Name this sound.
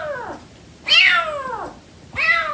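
cat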